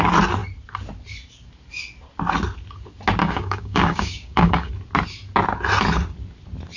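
Plastic fidget spinner dimple toy being spun and handled by hand: a run of irregular knocks and rubbing noises, about one every half second to a second.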